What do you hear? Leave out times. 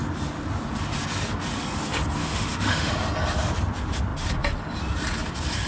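A hand-pump spray bottle hissing in short bursts into an empty rear axle housing, with a rag rubbing and wiping around inside the steel housing to clean it out.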